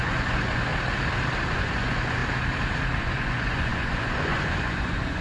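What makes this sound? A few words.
fire truck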